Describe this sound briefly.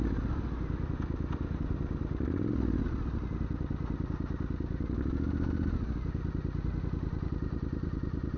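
Triumph Scrambler 900's parallel-twin engine running through an aftermarket Arrow exhaust, pulling steadily under way for about half the time.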